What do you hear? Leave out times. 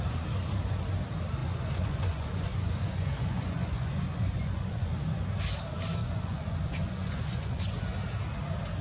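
Steady high-pitched drone of insects, with a low steady rumble underneath.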